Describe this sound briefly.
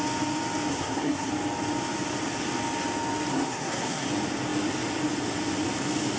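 Sawdust briquette extruder, a screw press, running with a steady mechanical hum and rattle.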